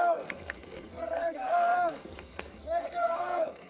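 Baseball cheering section chanting in unison, nearby male voices loudest: a drawn-out shouted call repeated about every second and a half.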